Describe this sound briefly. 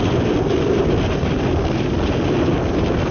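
Wind blowing across the microphone: a steady low rumble of wind noise that swells slightly now and then.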